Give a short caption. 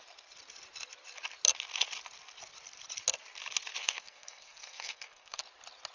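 Irregular run of clicks, clinks and taps from metal camera-crane parts being handled and fitted together.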